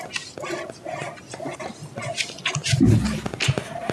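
Footsteps and handling noises of a person walking up to a podium, with scattered soft clicks and a brief low voice sound about three seconds in.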